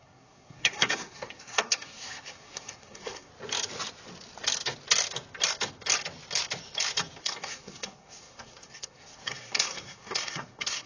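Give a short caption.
Ratcheting combination wrench clicking as it is swung back and forth on a suspension nut.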